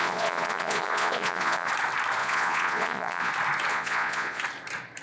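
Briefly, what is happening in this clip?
Audience applauding.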